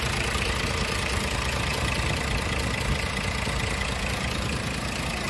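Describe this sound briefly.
Scania R tractor unit's diesel engine idling steadily, heard close up in the open engine bay.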